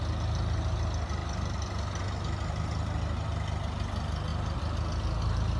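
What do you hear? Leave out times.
Engine of a propane-fuelled Clark forklift running steadily as it drives out of a shop bay.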